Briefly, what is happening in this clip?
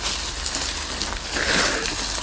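Mountain bike tyres rolling over a dry autumn forest trail strewn with leaf litter and twigs, a continuous crackling and crunching made of many small clicks. Sharper knocks come now and then as the bike goes over bumps.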